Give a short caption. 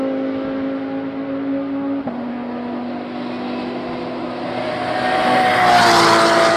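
GT3 race car engines at speed in a few edited clips.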